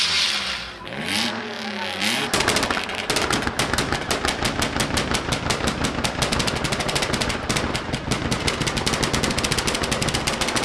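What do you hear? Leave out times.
V6-engined Mini drift car revving up and down with tyre squeal.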